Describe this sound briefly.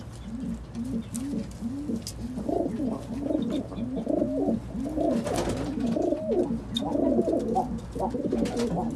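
Several domestic pigeons of the Pakistani flying breed cooing continuously, many overlapping rising-and-falling coos repeating back to back. A few short spells of rustling come in between.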